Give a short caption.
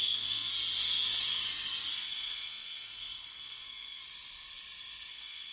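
Radio-controlled scale model helicopter flying: a steady high-pitched whine from its motor and rotors, swelling and fading as it moves about.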